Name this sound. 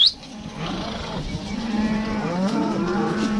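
cattle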